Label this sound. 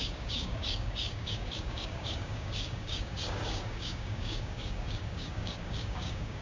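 fish scaler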